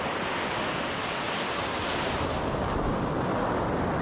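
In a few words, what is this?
sea waves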